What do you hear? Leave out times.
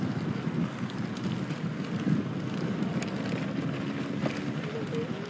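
Wind buffeting a phone's microphone while riding a bicycle.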